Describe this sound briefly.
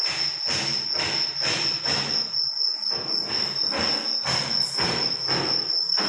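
A cricket trilling steadily at a high pitch throughout.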